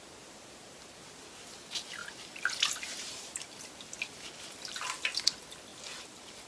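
Cochineal dye liquid dripping and splashing back into a stainless steel pot as a wet skein of wool yarn is lifted out of the dye bath. It comes in two spells of quick drips and splashes, about one and a half seconds in and again about four and a half seconds in.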